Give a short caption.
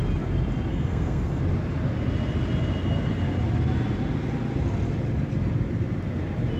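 A steady, fluctuating low rumble.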